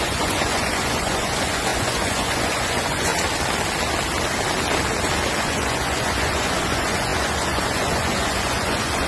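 Heavy rain falling: a steady, even rush of noise with no distinct drops or impacts.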